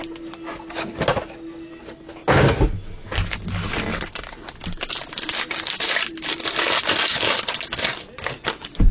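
Trading-card packs from a 2020 Panini Certified football box being torn open and their wrappers crinkled, with cards shuffled in gloved hands. There is a sharp crackle about two seconds in, a busy stretch of crinkling and rustling in the middle, and a low thump near the end.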